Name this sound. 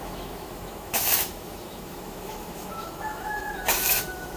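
arc welder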